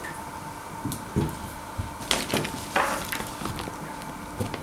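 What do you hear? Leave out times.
Handling noise from a food packet being picked up and held up.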